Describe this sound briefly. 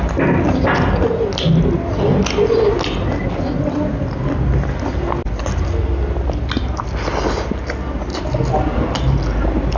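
Close-miked chewing of rice and fish curry, with the soft squish of fingers mixing rice and gravy on a steel plate and many small scattered clicks.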